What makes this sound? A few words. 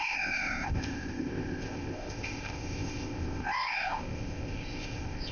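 cat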